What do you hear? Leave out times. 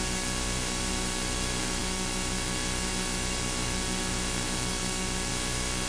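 Steady electrical hum with hiss on an otherwise silent audio track; no other sound.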